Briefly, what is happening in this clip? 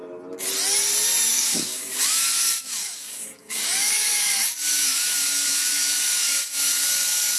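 Small power drill boring into a wooden knife handle, run in several short spells. Each spell rises in pitch as the drill spins up and falls as it winds down.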